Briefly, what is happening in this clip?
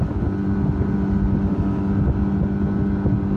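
Mercury 20 hp four-stroke outboard running steadily at speed on a small boat, with rushing water and wind buffeting the microphone.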